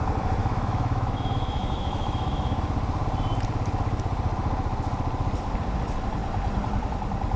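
Royal Enfield Himalayan motorcycle's single-cylinder engine running steadily under way, its firing pulses thudding evenly while the bike is ridden.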